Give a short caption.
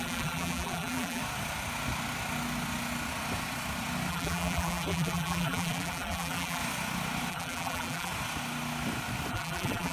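Pressure washer engine running steadily under the hiss of high-pressure water spray on concrete.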